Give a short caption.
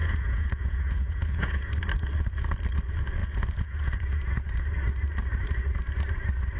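Steady low wind rumble on a handlebar-mounted GoPro's microphone as a mountain bike rolls down a dirt trail, with the bike's rattle and a few faint knocks over the ground.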